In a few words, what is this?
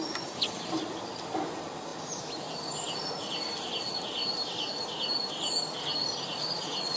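songbird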